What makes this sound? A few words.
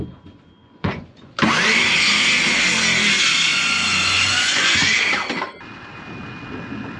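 circular saw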